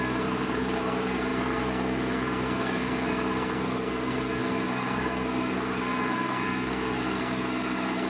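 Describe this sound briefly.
Kubota B2140 compact tractor's diesel engine running steadily under load as it pulls a rotary tiller through paddy mud.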